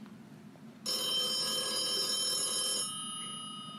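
A telephone ringing once. The ring starts about a second in, sounds for about two seconds, then fades away.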